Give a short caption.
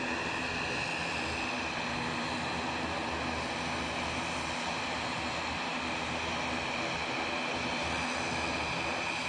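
Twin-turboprop airliner's engines running steadily at low power.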